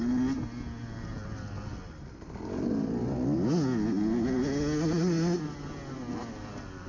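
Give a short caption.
KTM 150 SX two-stroke single-cylinder motocross engine under hard riding, its pitch rising and falling as the throttle is opened and shut.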